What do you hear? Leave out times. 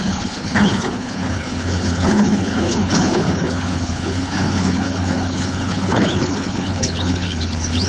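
Heavy diesel engine of a Caterpillar tracked excavator running steadily as it digs.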